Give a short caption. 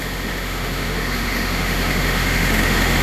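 Ferguson T20 tractor's four-cylinder engine running steadily while working a two-furrow plough.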